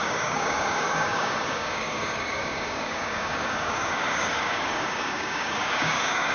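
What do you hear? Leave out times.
Electric heat gun running steadily, its fan blowing hot air over a car headlight to soften the lens sealant so the lens can be removed.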